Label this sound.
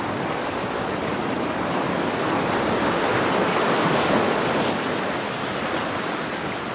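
water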